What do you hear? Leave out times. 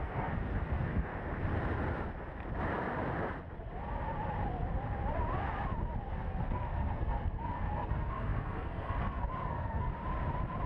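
Heavy wind rush on the microphone at riding speed, with a wavering high whine from the Stealth Bomber electric bike's hub motor drifting up and down with speed and briefly dropping out a couple of times.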